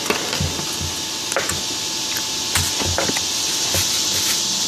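Hands tying fishing line with an apple on a wooden tabletop: faint scattered small clicks and a few soft knocks.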